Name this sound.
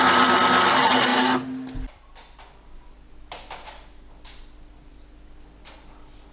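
scroll saw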